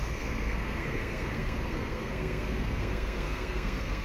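A large diesel coach bus (Adiputro Jetbus high-deck body) driving slowly past at close range into a car park, its engine running with a steady, loud rumble.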